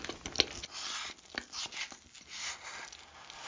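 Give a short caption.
Close-miked chewing and mouth sounds of a person eating soft cream-topped cupcake from a spoon: many short smacks and clicks of lips and tongue.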